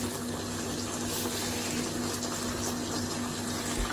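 Creamy sauce simmering gently in a pan around chicken meatballs, a soft steady bubbling over a low steady hum. A small thump comes about four seconds in.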